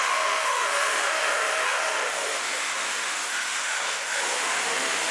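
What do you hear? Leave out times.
Electric hammer drills hammering into a concrete ceiling slab, breaking off water-damaged concrete: a loud, steady chattering hammer noise with a motor whine.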